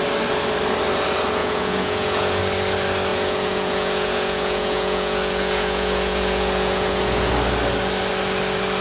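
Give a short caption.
Pressure washer running: a steady motor hum under the hiss of the high-pressure water jet spraying onto the mud-caked car body. The hum shifts in pitch a couple of times.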